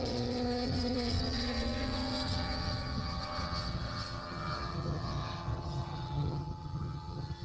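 Motor and propeller of a Flex Innovations Mamba 70 radio-controlled model plane droning steadily in flight, the pitch falling slowly. Wind rumbles on the microphone in gusts, growing near the end.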